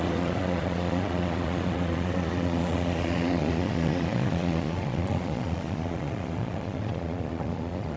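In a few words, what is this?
road traffic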